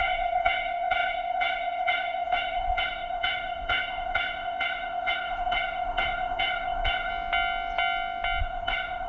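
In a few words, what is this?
train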